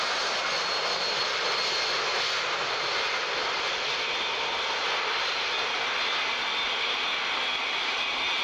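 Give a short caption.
Boeing 757 twin-jet airliner running its engines at high power on the runway, a loud steady jet roar with a high whine that climbs slightly in pitch.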